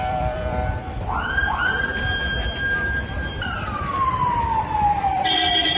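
Emergency vehicle siren: a tone rises quickly to a high pitch about a second in, holds for about two seconds, then winds slowly down. Street traffic noise runs underneath.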